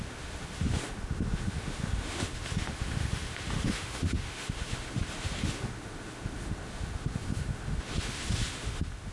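Fabric rustling and soft irregular bumps of a reborn doll and its clothes being handled on a bed close to the microphone, with a few sharper knocks.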